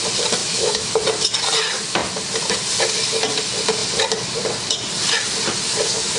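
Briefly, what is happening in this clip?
Flour-and-oil roux with stock sizzling in a hot non-stick pan, while a spatula stirs and scrapes through the thickening paste in repeated strokes.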